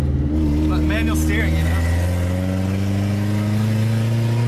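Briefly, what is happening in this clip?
Toyota Corolla TE72 wagon's engine heard from inside the cabin while driving, revving up through the gears: its pitch climbs under acceleration and falls back at each gear change, several times over.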